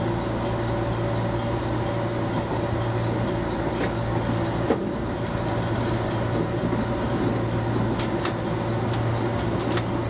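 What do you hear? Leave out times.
Ride noise inside a JR 415 series electric train: a steady low hum and rumble of wheels on rail, with scattered clacks as the wheels cross rail joints and points.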